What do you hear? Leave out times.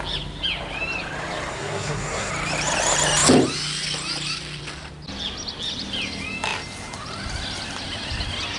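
Electric motor of a WLtoys L959 radio-controlled buggy running as the car drives about.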